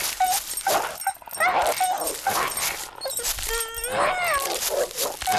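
A dog whining and yelping: several short cries that glide up or down in pitch, the longest about three and a half seconds in and falling, with quick clicking noises between them.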